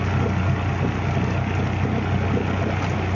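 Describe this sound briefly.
Johnson 35 hp two-stroke outboard motor running steadily with its leg in a test tank of water.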